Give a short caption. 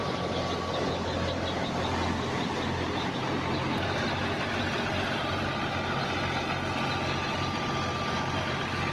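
Al-Ghazi 65 HP tractor's diesel engine running steadily with a low, evenly throbbing hum. A fainter higher whine wavers over it.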